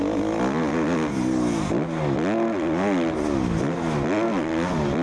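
Motocross bike engine ridden hard on a dirt track, revving up and dropping back again and again, roughly once or twice a second, as the throttle is worked and gears change. Heard from the rider's helmet with wind rush.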